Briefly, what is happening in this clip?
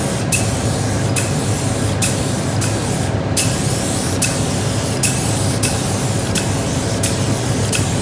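DeVilbiss SRi Pro Lite gravity-feed spray gun hissing as it sprays the final coat of clear leather lacquer.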